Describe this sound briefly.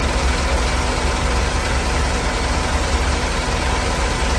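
Mitsubishi Canter truck's diesel engine idling steadily, heard inside the cab with the air conditioner running and cooling it down.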